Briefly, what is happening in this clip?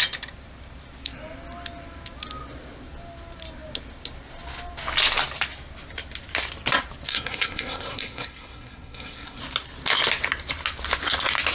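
Scattered clicks and light metallic clinks from the small brass and steel parts of an American Lock 1100 series padlock as they are handled, fitted and set down during disassembly. There are a few quick runs of clicking among longer quiet gaps.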